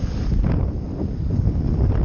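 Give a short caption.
Wind buffeting the microphone over the rush of water along a Hobie 20 catamaran's hulls under sail, a steady low rumble with a few brief louder surges.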